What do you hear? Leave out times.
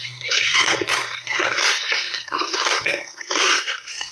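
Reshaped ice coated in matcha and milk powder being bitten and chewed.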